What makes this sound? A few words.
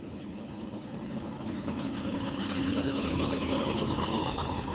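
race car engine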